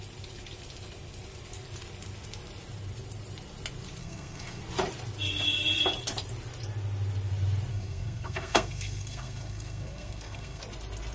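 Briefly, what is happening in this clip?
Bread patty shallow-frying in oil on a flat pan, a faint sizzle.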